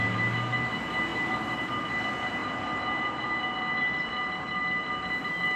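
Dutch level-crossing warning bells ringing continuously with several steady tones while the barriers are down, over the broad, steady rush of a passing train. A low hum stops about half a second in.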